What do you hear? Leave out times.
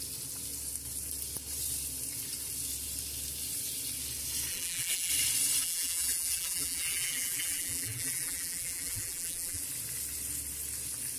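Wagyu New York strip steak searing with garlic cloves in oil and butter in a nonstick pan.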